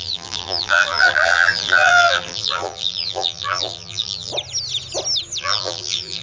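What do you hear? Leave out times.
A brood of chicks peeping continuously, high and fast, over a hen's regular clucking.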